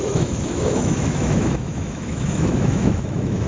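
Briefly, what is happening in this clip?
Wind buffeting the camera's microphone while riding a bicycle: a rough, unsteady rumble with a hiss over it, swelling and easing.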